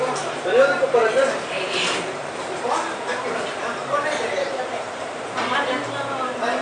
Using my Olympus LS-10 I captured the sounds from inside this small restaurant. I was on holiday and ended up eating here often because of their amazing Burrito's. Also the owners were very happy and friendly which made the place feel homely.
18 December, 14:00